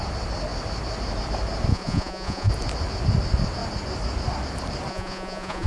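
A steady, high, fast-pulsing insect trill that fades just before the end, over low wind rumble on the microphone and a few dull handling bumps.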